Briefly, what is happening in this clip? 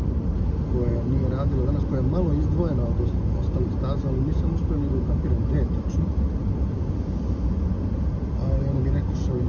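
Car cabin noise while driving: a steady low rumble of tyres and engine on asphalt, heard from inside the car.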